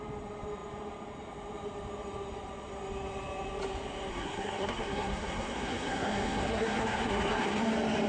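Siemens Desiro City Class 707 electric multiple unit approaching and drawing alongside, its motors giving a whine of several steady tones over the rumble of wheels on rail. It grows steadily louder throughout, with two sharp clicks about a second apart around the middle.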